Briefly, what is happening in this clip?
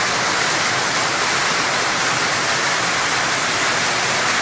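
Torrential storm downpour falling on a flooded paved yard: a loud, dense, unbroken hiss.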